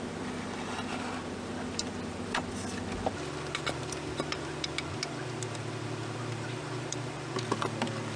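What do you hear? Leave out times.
Light, scattered clicks and taps of hand-tool work on wood over a steady low hum.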